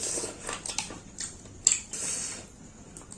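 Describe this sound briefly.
Close-up eating sounds of green mussels in sauce: wet mouth smacks, slurps and chewing, with many short sharp clicks scattered throughout.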